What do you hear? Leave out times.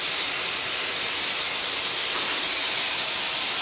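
Glassblowing torch flames hissing steadily as they heat the glass on a glass lathe.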